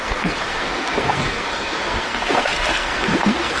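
Shallow creek water running steadily, with a few faint distant voices in the middle of it.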